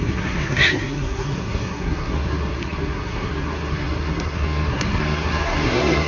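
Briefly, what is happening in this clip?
Honda Lead scooter's small engine revving up and down as it is ridden.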